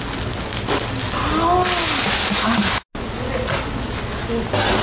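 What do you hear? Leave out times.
Korean chive pancakes (buchimgae) frying and sizzling in oil on a large round griddle, with scattered clicks and scrapes of a metal spatula against the pan.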